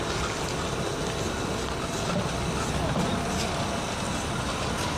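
Small narrow-gauge steam locomotive running along its track, a steady rush of steam noise with a few faint light clicks.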